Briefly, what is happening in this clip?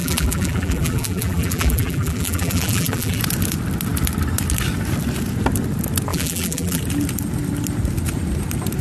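Open wood fire of dry sticks and twigs crackling, with frequent sharp irregular pops and snaps over a low steady rumble.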